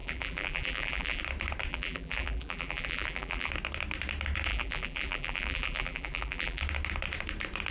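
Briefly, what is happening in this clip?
Fast, continuous typing on an Akko Alice Plus mechanical keyboard with lubed Gateron Oil King linear switches, tuned Durock V2 stabilizers, a polycarbonate plate, foams and tape mod, and Akko ASA-profile keycaps.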